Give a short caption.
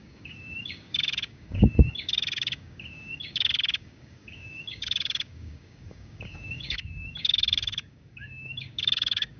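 Female prenjak (prinia) calling over and over: a short hooked note.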